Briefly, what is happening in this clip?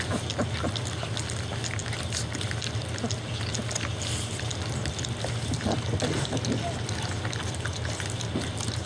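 German Shepherd puppies lapping and smacking at a bowl of soft, wet dog food, their first solid food: a continuous run of small wet clicks and slurps over a steady low hum.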